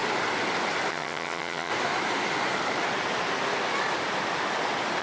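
White water rushing and churning over rocks in a river channel, a steady, unbroken rush.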